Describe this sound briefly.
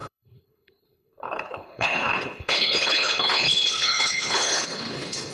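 Glass breaking on marble stairs. First comes the tinkle and ring of shards settling, cut off short.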